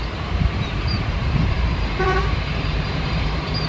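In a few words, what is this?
road traffic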